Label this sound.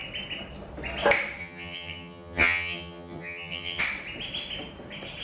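duckling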